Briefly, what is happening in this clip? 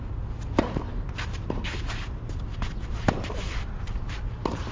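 Tennis rackets striking the ball in a rally, with the ball bouncing on the court.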